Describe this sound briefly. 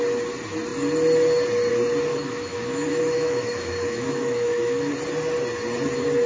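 Upright vacuum cleaner running over a thick shag rug: a steady high motor hum.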